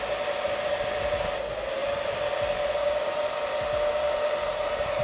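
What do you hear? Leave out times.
Hair dryer running steadily with a constant whine, blowing hot air on a smartphone's glass back to soften the glue.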